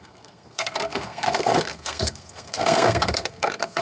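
Handling noise on a plastic ABS electrical enclosure: after a brief hush, a quick run of clicks, knocks and rattles as its lid is shut and cables are moved against it.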